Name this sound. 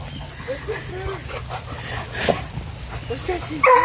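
dog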